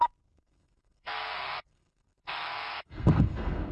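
Ballistic missile launch: a short sharp beep and two half-second buzzes of the launch alarm, then the rocket engine ignites about three seconds in, its noisy rush with sharp cracks building as the missile leaves the pad.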